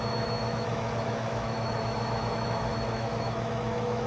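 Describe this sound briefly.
Upright vacuum cleaner running steadily as it sucks up dog hair and dirt from the floor, with a few sharp clicks along the way.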